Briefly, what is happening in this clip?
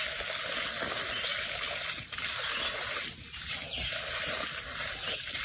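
Thin stream of water trickling steadily over the rim of a plastic stock tank and spilling onto the ground.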